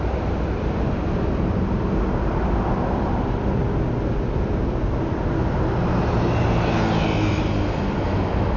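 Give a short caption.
Steady rumble of heavy city road traffic heard from a moving electric scooter, with wind noise on the microphone.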